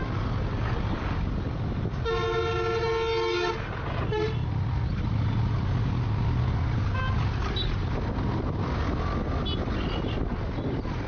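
Steady rumble of a moving motorcycle's engine and wind. A vehicle horn honks about one and a half seconds in, once for about a second and a half, then gives a short toot just after.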